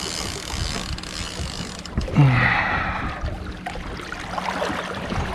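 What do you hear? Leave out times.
Water sloshing against the side of a drifting boat.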